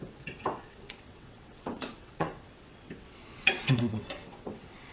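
Forks clinking and scraping on dinner plates as two people cut into and pick up bites of apple crisp: scattered small clicks, the sharpest about three and a half seconds in.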